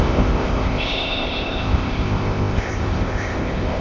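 Steady outdoor traffic noise with a low rumble, and a brief faint high tone about a second in.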